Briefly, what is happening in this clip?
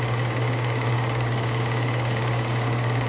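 8mm film projector running: a steady mechanical whir over a strong low hum.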